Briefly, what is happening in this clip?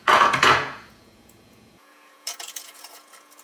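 Handling noise as a potentiometer and its wires are fitted into a 3D-printed plastic case.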